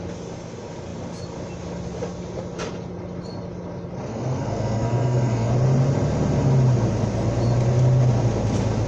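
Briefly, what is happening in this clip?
Volvo B9TL double-decker bus heard from the upper deck: its Volvo D9B six-cylinder diesel idling at a stop.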